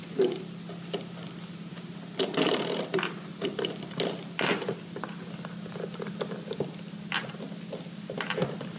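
Puppy chewing and biting on a spring door stopper: scattered clicks and short scrapes of teeth on the coiled metal spring, with a cluster about two and a half seconds in and a sharp click about four and a half seconds in.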